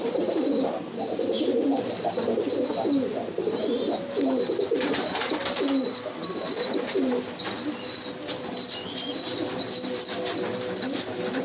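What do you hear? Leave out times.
Sebap pigeons cooing over and over, one male strutting with its tail spread in courtship display.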